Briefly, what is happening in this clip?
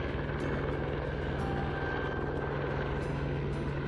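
A steady, unbroken low drone with a constant pitch, like a motor or aircraft engine.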